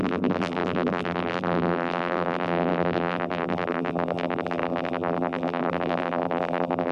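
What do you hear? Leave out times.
Eurofighter Typhoon FGR4 fighter jet manoeuvring overhead, its twin Eurojet EJ200 turbofans giving loud, continuous jet noise. The tone sweeps up and down as the aircraft moves and turns.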